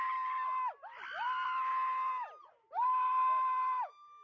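A person screaming in fright: repeated long, high-pitched screams, each held at a steady pitch for about a second with short breaks between.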